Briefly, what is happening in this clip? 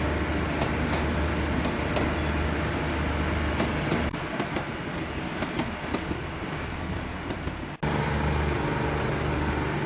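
Diesel passenger train at a station platform.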